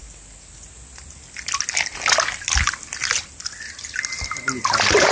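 Water dripping and trickling off a large arapaima and a cast net as they are lowered into shallow water, then louder splashing from about four and a half seconds in as the fish goes into the water.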